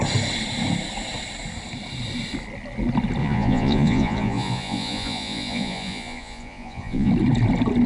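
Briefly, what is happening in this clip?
Scuba diver breathing underwater through a regulator: a hissing inhale.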